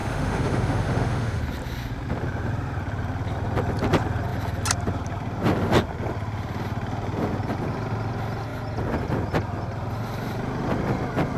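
Bajaj Dominar 400's 373cc single-cylinder engine running steadily at low speed, with a few sharp knocks and clatters scattered through as the bike rides over rough, unpaved ground.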